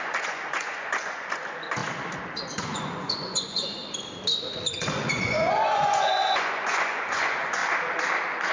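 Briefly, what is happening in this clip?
Live volleyball in a reverberant sports hall.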